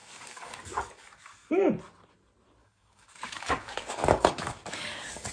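Paper pages of a picture book rustling and crinkling as the book is handled and a page turned, mostly in the last two seconds. A short vocal sound comes about one and a half seconds in.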